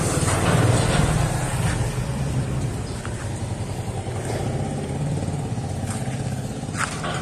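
A motor vehicle engine idling, a steady low hum that swells slightly about a second in, with a single light knock near the end.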